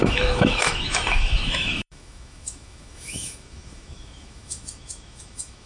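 Morning bird calls over forest, with several sharp loud calls, cutting off abruptly about one and a half seconds in. Then it goes quiet, with a few faint clicks near the end.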